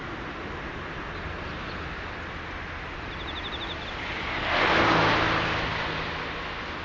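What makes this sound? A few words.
car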